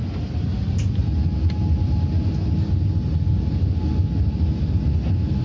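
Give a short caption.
Airbus A380 cabin noise: a steady low rumble.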